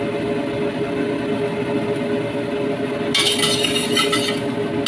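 Metal spatula and plate clinking against a stainless steel wok: a rattle of clinks lasting about a second, starting about three seconds in, and a single clink near the end, over a steady hiss.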